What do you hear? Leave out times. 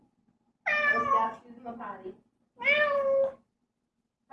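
A nine-month-old orange cat meowing repeatedly.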